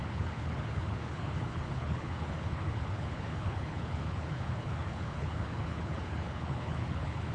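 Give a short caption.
Laptop optical drive spinning a CD at speed while burning it: a steady whir with a strong low hum.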